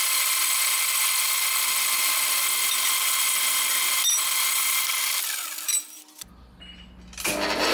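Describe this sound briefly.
Old metal lathe running as it machines a brass workpiece.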